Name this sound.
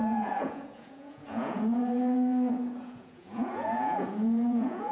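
cattle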